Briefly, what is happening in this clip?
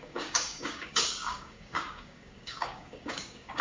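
Wet chewing and slurping of kelp strands and noodles, with many short irregular mouth smacks and clicks.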